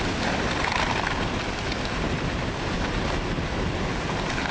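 Hurricane-force wind blasting the microphone: a loud, steady rushing noise with a deep, buffeting rumble.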